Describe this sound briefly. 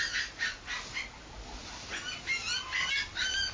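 Mame shiba puppy whining.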